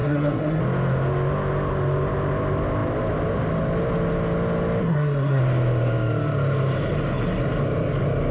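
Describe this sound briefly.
A 358 small-block dirt modified engine racing around the track at full noise.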